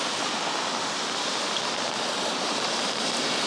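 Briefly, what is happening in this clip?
Steady rain pattering on an umbrella overhead, a dense patter of drops.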